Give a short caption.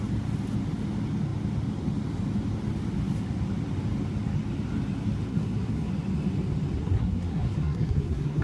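Boeing 777-300ER cabin noise: a steady low drone of the GE90 engines at low power during taxi.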